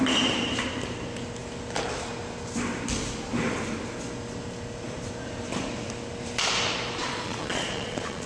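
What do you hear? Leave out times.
Baseball fielding practice: a string of sharp knocks and pops from the ball.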